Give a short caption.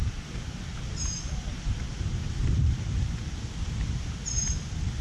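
Steady low outdoor rumble, like wind buffeting the microphone of a moving camera.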